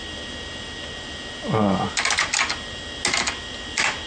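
PC keyboard keys being typed: a quick run of keystrokes about two seconds in, then single presses about three seconds in and near the end, as a command is typed at the prompt. A short hummed voice sound comes just before the typing.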